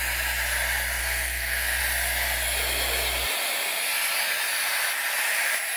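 Dyson HD01 hair dryer running with its heater on: a steady rush of air with a thin high whine over it.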